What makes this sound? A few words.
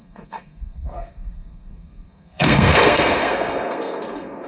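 shotgun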